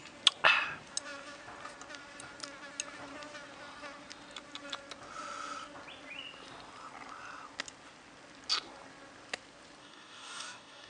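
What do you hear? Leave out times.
A plastic spoon clicking and tapping against a plastic bowl while stirring a sauce.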